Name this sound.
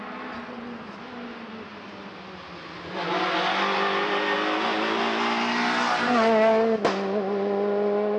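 rally car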